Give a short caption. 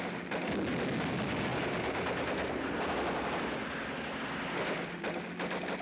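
Old film-soundtrack battle effects: sustained rapid machine-gun fire mixed with shell bursts, over the low steady drone of a tank engine.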